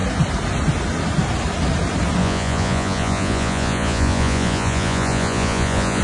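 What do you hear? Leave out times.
Floodwater rushing down an outdoor stairway in torrential rain: a steady, dense rush of water.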